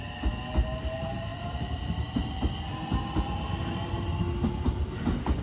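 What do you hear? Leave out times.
JR West 225 series and 223 series 2000 electric trains pulling away from the station.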